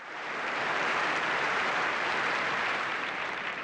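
Audience applause: a dense, steady clapping that swells up quickly at the start and eases off slightly toward the end.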